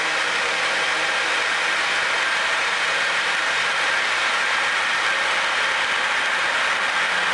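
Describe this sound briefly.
Water rushing through a VAG EKN butterfly valve as its handwheel opens it, a dense steady hiss with cavitation noise from bubbles collapsing at the valve outlet. It grows gradually louder as the valve opens further.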